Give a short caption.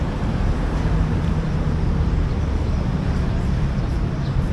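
Steady rumble of road traffic on a city street.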